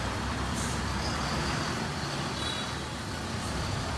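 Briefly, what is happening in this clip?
Inside a moving coach bus: steady engine and road noise, mostly a low rumble.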